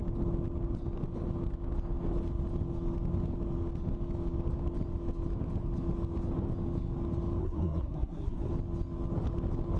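A bass boat's outboard motor running at speed, a steady hum under heavy rushing noise. It cuts off suddenly about nine and a half seconds in.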